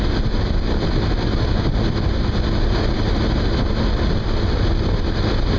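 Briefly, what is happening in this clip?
Yamaha FJR1300 sport-touring motorcycle's inline-four engine running steadily at cruising speed, mixed with steady wind and road noise.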